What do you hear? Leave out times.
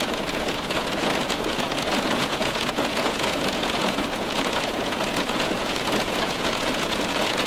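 Steady rain falling on a window pane: an even hiss of many drops, with a few louder single drop taps now and then.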